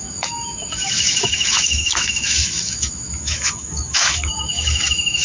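Insects calling steadily at a high pitch, with a rapid ticking trill heard twice. A few sharp clicks and knocks cut through, the loudest about two and four seconds in.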